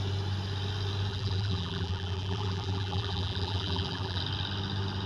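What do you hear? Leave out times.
Engines of heavily overloaded old Bedford trucks running steadily under load as they pull slowly ahead, an even, unbroken low drone.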